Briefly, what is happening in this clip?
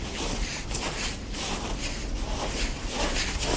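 Footsteps crunching in snow.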